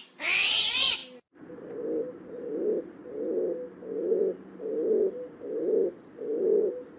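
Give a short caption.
A series of animal calls in three parts: a fast, chattering run of short chirps.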